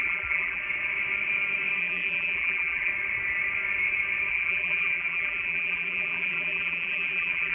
wind enery plant, Candal, Portugal, tower - windenergyTowerHydro
Hydrophone pressed on the tower of the machine.
Be careful with volume! The machine starts after 45 seconds!
19 July 2012